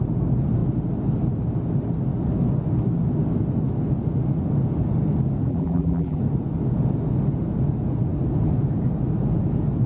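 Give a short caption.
Steady engine and airflow noise inside the cabin of an Airbus A330-300 climbing after takeoff, from its General Electric CF6-80E1 turbofans. The sound is strongest in the low range.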